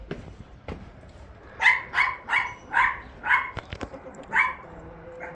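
A dog barking, a run of about six short, loud barks in quick succession, the last after a brief pause.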